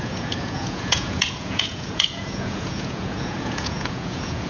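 Four sharp clicks of hard giant African snail shells being handled, coming about a second in and less than half a second apart, over a steady high insect whine.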